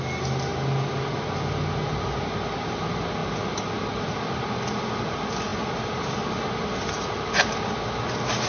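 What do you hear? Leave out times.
Everlast Cyclone 312 inverter welder just powered on.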